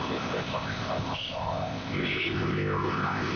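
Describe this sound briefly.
Busy street sound: many people talking at once over running traffic.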